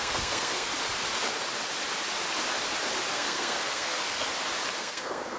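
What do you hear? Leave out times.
Waterfall pouring down a rock face: a steady, loud rushing hiss of falling water.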